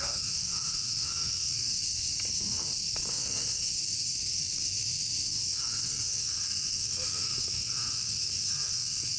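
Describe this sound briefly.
Loud, steady drone of cicadas in midsummer woods. Over it, birds call.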